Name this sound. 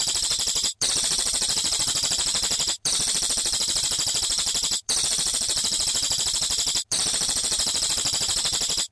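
masteran recording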